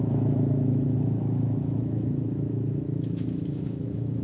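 An engine idling steadily with an even hum, with a brief crackle of small clicks a little past three seconds in.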